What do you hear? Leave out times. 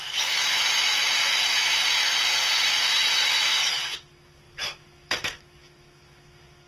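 DeWalt cordless drill boring through a small worn toothed lathe motor pulley.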